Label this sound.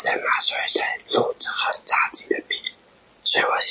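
whispering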